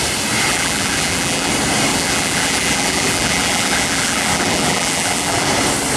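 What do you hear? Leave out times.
Pressure washer spraying a rooftop kitchen exhaust fan: a steady, loud hiss of the high-pressure water jet hitting the fan's metal housing, with no break.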